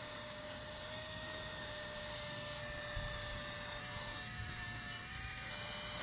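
Steady electric whine of a small drone's motors, several fixed tones held at a near-constant pitch over a low rumble, growing slightly louder about halfway through.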